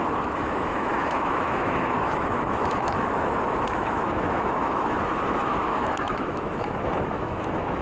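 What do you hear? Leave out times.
Road traffic.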